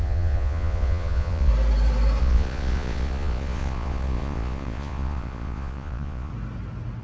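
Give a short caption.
Low vehicle rumble heard inside a Mitsubishi Canter truck's cab, with a steady low hum.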